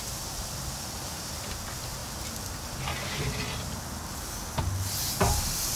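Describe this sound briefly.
Baby back ribs sizzling with a steady hiss as they are laid on the hot grate of a Vision Grill kamado. A few short knocks and clatters from the meat and a metal sheet pan sound over it.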